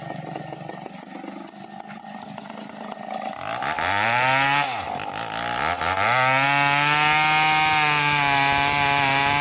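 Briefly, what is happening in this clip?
Two-stroke chainsaw idling.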